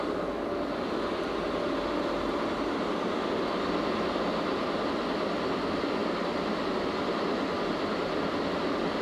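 1952 Bullard Cutmaster 36-inch vertical turret lathe running, its table and four-jaw chuck spinning while the side head power-feeds: a steady mechanical whir of the motor and gear drive with a faint constant tone.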